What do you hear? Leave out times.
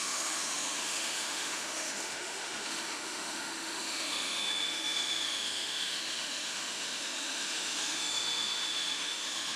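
Bandsaw running, its blade cutting a curved line through a sheet of plywood: a steady hiss of the cut over a low, even motor hum.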